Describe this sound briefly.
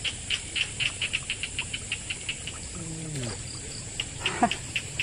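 Field ambience of insects: a steady high-pitched drone.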